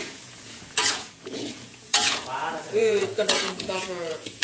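Spatula stirring tofu and green beans in a wok, scraping and knocking against the pan in strokes about a second apart.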